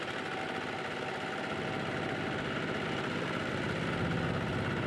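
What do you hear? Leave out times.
Single-cylinder diesel engine of a two-wheeled walking tractor running steadily under load as it pulls a trailer of rice sacks through a muddy rice field, the loudness edging up through the first two-thirds.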